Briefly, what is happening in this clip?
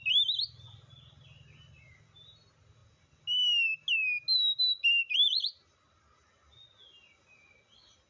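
Oriental magpie-robin singing.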